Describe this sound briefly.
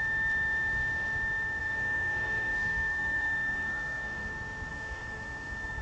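Steady high-pitched electrical whine with a fainter lower tone beneath it, over low background noise, from the recording's sound system.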